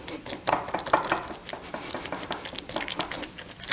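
A fork mashing and stirring chunky guacamole (avocado) in a glass bowl: faint, irregular soft squishing with light clicks of the fork.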